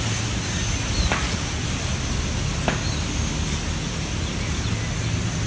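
Outdoor background ambience: a steady low hum and even hiss, with two faint short ticks about a second and a half apart.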